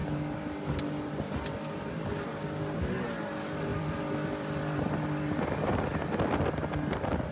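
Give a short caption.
Sea-Doo jet boat's Rotax 4-TEC engine running under way. Its pitch dips and climbs as the throttle is worked, while the light hull slaps and splashes over choppy waves and wind rushes across the microphone.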